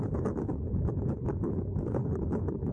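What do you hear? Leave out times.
Underwater recording of a swimming pool: a loud, steady, muffled rush of churning water.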